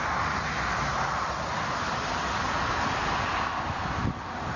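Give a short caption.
Boeing 777 airliner's twin jet engines on final approach and landing, a loud steady rushing noise.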